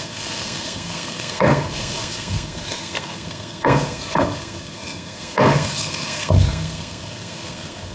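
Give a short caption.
Rolling pin rolling potato scone dough out on a floured wooden board.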